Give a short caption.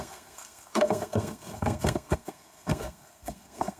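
Lids being handled and pressed down onto black plastic feed bins: a quick run of sharp plastic knocks and clicks, in two clusters.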